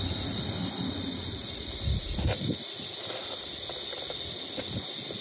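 Steady hiss of steam escaping from a small coal-fired live-steam garden-railway locomotive as it is steamed up. A few light knocks are heard about one and a half to two and a half seconds in.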